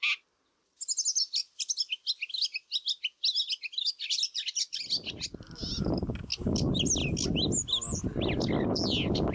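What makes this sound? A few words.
songbird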